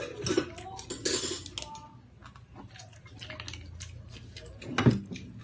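Spoon and fork clicking and scraping against a plate while eating rice and seafood, a run of short sharp clinks, with one louder clink about four and a half seconds in.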